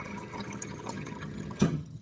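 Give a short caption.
Encore Auto drinks vending machine dispensing a timed shot of hot water into a plastic cup.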